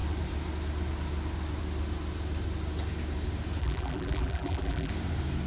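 Steady low hum with an even background noise, unchanging throughout, with no distinct knocks or tool sounds.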